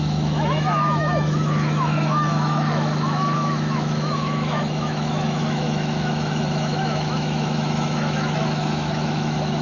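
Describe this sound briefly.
Sonalika GT20 compact tractor's diesel engine running steadily at a constant speed.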